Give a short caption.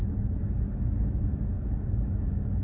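Container ship under way, heard aboard: a steady low rumble with a constant hum from the engine and hull vibration.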